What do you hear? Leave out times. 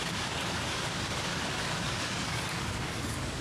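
Heavy rain falling on a vehicle, heard from inside the moving cabin as a steady hiss over a low engine and road rumble.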